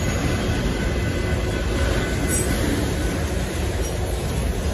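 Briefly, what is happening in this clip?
Kansas City Southern de México freight train of autorack cars rolling past close by: a steady, loud rumble and rattle of wheels on rail, with a faint high wheel squeal at times.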